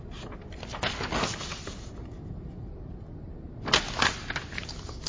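Paper pages of a stapled booklet rustling and crackling as they are turned by hand, in two bursts: one about half a second in and a shorter, louder one about three and a half seconds in.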